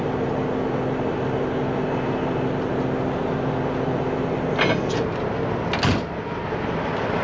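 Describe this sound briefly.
Heavy-duty wrecker's diesel engine idling steadily.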